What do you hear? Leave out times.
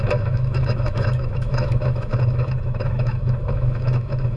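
ATV engine running steadily as the quad drives over gravel and dirt, with scattered clicks and rattles on top throughout.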